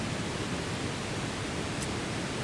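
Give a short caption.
A steady, even hiss of outdoor noise that spreads evenly from low to high pitch, with no distinct events or rhythm.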